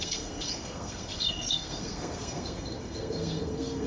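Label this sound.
songbird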